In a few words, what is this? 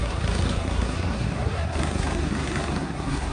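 tractor engine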